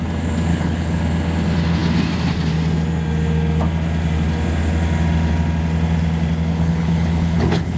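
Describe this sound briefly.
Bobcat S300 skid steer's diesel engine running steadily at working throttle.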